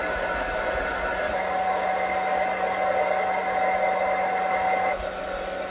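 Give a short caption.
Handheld hair dryer running steadily, blowing air to dry oil paint, a steady rush of air with a motor whine.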